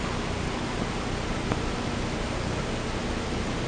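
Steady low hiss of room tone and recording noise, with one faint tick a little under halfway.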